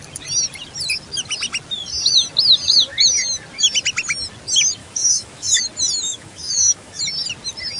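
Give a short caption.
Common babbler nestlings begging to be fed: a dense, continuous run of high-pitched, rapid chirps that swells in louder clusters.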